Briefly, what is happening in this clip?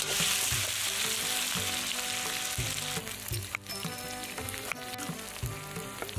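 Chicken frying and sizzling in a steel kadai over a wood fire, stirred with a metal slotted spoon.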